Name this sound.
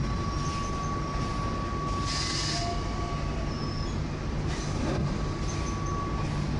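egg tray machine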